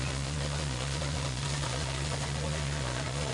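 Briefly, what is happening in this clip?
A fire engine's pump engine running steadily at a constant pitch, with the hiss of hose streams spraying water.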